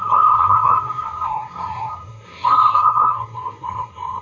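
Zebra dove (perkutut) singing: a burst of rapid trilled coos shortly after the start and another just past halfway, then a run of short, evenly spaced coo notes near the end.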